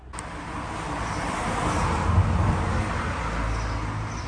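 A road vehicle passing as an even rush of noise with a low hum underneath, swelling to its loudest about two seconds in and then slowly easing.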